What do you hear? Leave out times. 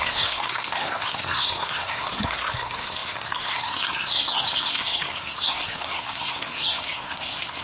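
Water trickling and splashing down the tiers of a garden fountain, a steady rush.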